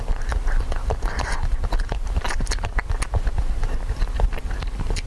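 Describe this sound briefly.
Close-miked eating of a frozen ice cream bar: many sharp clicks of biting and chewing.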